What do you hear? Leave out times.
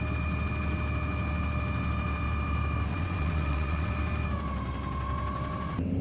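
Autocar Xpeditor garbage truck with a McNeilus Autoreach automated side-loader arm. The engine runs with a steady hydraulic whine.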